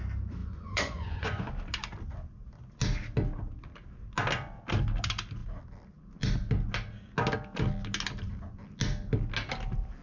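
Sharp metallic clicks and knocks, at uneven spacing and often in quick pairs or threes, from a torque wrench on a Range Rover Sport's wheel lug nuts being tightened to 105 ft-lbs.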